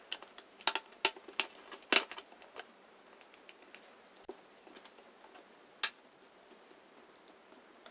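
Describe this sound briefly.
Plastic clips of a laptop's bottom cover snapping into place as the cover is pressed home, with handling knocks and scrapes of the plastic case.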